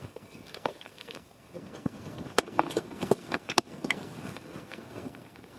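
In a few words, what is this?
mixer grinder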